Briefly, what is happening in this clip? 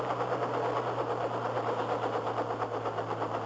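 Kaman HTK-1K intermeshing-rotor helicopter's engine and rotors running steadily as it hovers low and settles to land.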